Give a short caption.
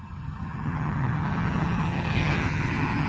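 A vehicle passing by.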